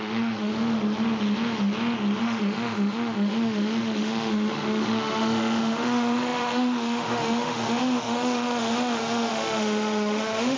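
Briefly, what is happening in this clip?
Dodge Ram's Cummins turbodiesel at full throttle pulling a weight sled.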